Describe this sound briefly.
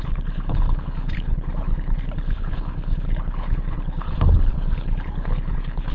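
Steady wind rumble on the microphone of a camera on a kayak's deck, with water noise from the hull on open water.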